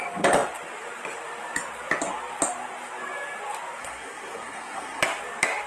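Metal spoon and fork clinking and scraping against a dinner plate while eating rice, in scattered sharp clicks with short ringing tones. The loudest clink comes about half a second in, and a cluster follows near the end.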